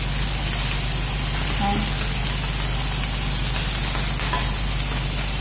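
Dried salted fish (tuyo) sizzling steadily in hot oil in a frying pan, with a few light taps of a wooden spatula against the pan as the fish are turned. A steady low hum runs underneath.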